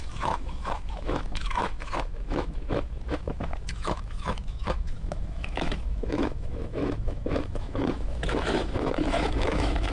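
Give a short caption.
Crushed ice being bitten and chewed: a dense, continuous run of hard crunches.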